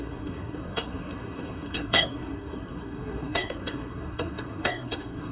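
Spoon clinking against the side of a glass measuring cup while stirring hot water, in irregular taps with a short ring, the loudest a little past one and a half seconds in.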